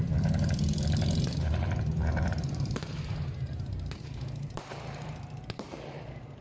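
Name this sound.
fireworks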